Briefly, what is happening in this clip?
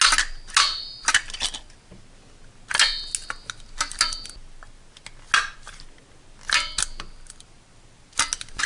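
Hard plastic toys clicking and clacking as they are worked by hand: a dinosaur lollipop holder's hinged shell snapping open and shut and a T-rex snapper-grabber's jaws clacking.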